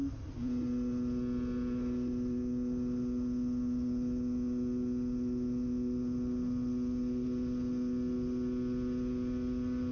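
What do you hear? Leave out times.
Husqvarna 125 WRE's single-cylinder two-stroke engine under way at steady revs, its transmission oil freshly changed.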